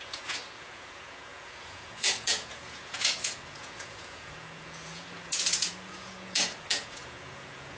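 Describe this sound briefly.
Click-type torque wrench on big-block Chevy 454 cylinder head bolts, giving a sharp click each time a bolt reaches the 60 lb-ft setting.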